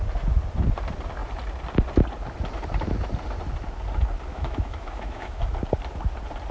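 Footsteps on wood-chip mulch with handling noise on the microphone, scattered light knocks, and two sharp knocks about two seconds in.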